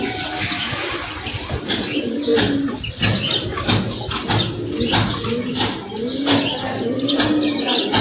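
Flock of young chickens clucking softly in repeated short, arching low calls, with many short sharp sounds scattered among them.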